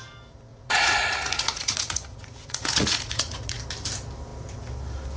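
Foil Pokémon booster pack wrapper torn open about half a second in, a sudden loud crinkle. Cards are then pulled out and handled, with scattered light clicks and rustling and a sharper snap partway through.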